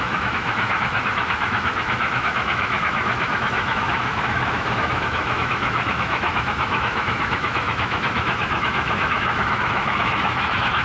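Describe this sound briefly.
Two QJ-class 2-10-2 steam locomotives double-heading a freight train, heard from a distance working upgrade. A steady rush of exhaust grows gradually louder as the train comes nearer.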